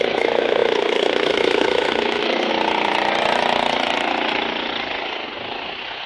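A vehicle engine running loudly close by, a buzzing engine note with a fast pulse. Its pitch climbs a little around the middle, and it fades somewhat from about four and a half seconds in.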